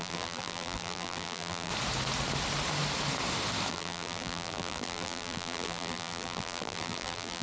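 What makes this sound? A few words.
rain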